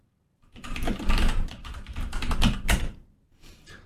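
Typing on a computer keyboard: a short, irregular run of keystrokes that starts under a second in and lasts about two seconds.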